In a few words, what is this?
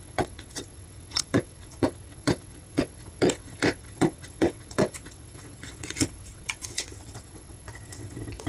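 box handling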